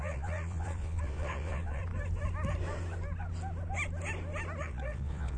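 Dogs whimpering and yelping: many short, overlapping cries repeating without pause, over a steady low hum.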